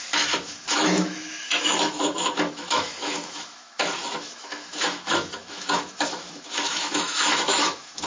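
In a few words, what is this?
cloth rubbing pipe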